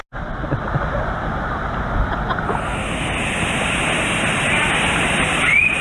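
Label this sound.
water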